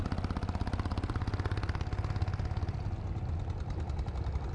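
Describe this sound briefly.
Longtail boat engine running under way with a loud, rapid knocking.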